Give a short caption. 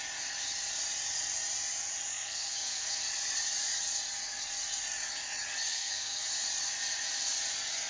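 Watson WT-PW110 electric pressure washer running under load with a foam cannon spraying: a steady motor-and-pump whine under a loud hiss of foam jetting out.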